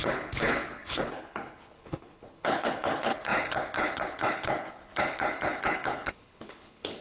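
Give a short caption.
Kitchen knife chopping on a cutting board: a few single chops.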